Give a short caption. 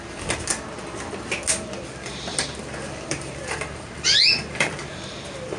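A glove being worked onto a hand: quiet, scattered crackles and clicks of the glove material being handled and pulled.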